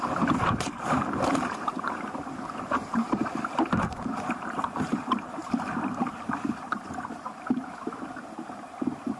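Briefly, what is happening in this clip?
Rushing, churning whitewater of a small rapid around a kayak, with constant close splashing against the boat.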